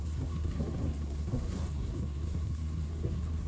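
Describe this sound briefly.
Motorcycle engine running with a steady low drone while riding a rough dirt track, with wind on the microphone and a few knocks from bumps.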